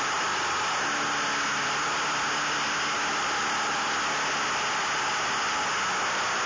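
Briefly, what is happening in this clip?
Racing motorcycle engine at speed heard from on board under heavy wind rush.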